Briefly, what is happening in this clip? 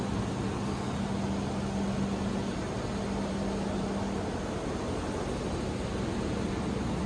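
Fire engine's diesel engine running steadily with a low hum.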